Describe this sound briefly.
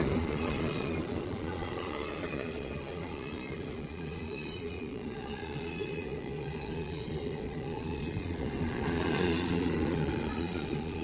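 Freight cars of a long Norfolk Southern intermodal train rolling past on the rails.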